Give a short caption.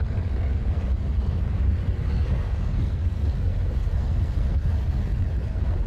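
Freight train cars rolling past close by: a steady heavy rumble with the wheels clacking over rail joints.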